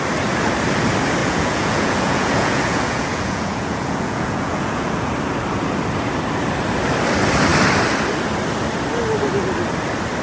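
Ocean surf breaking and washing up the sand in a steady rush, with one louder wash swelling and fading about seven and a half seconds in.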